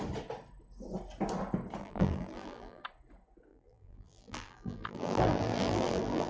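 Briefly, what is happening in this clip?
Large cardboard box being handled and turned over on a wooden floor: rubbing, scraping and sliding in irregular bursts, with several sharp knocks.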